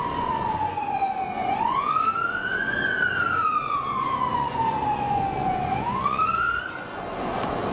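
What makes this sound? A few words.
siren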